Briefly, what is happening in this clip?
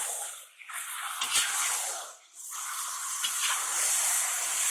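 Chicken, onion and carrot sizzling loudly in hot oil in a kazan as they are stirred with a slotted spoon; the sizzle swells and dips in waves as the food is turned, with a couple of short knocks of the spoon against the pot.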